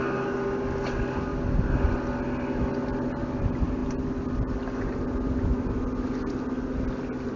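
Boat motor running steadily with an even hum, under a few low rumbles that are loudest about one and a half seconds in.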